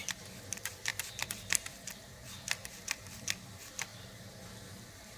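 Trigger spray bottle pumped rapidly, a quick series of clicks and short squirts about three or four a second, pausing for about a second past the middle before starting again.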